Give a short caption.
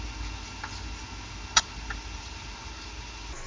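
Wooden spatula stirring and scraping thick masala paste in a steel pan: soft scraping with scattered sharp clicks and pops, over a steady low hum.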